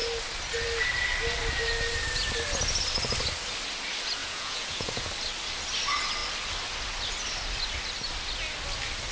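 Small birds chirping and whistling over a steady outdoor hiss, with a run of short repeated low notes that stops about three seconds in.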